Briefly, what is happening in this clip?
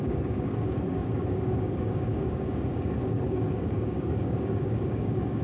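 Steady drone of a jet airliner's engines and rushing air, heard from inside the cabin in flight, with a low, even hum running through it.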